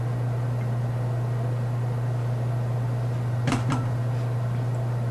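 A steady low hum with a faint hiss over it, with one brief soft sound about four seconds in.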